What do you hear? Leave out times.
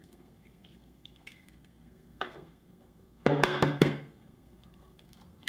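Raw eggs being cracked against a wooden tabletop and broken open over a glass jar.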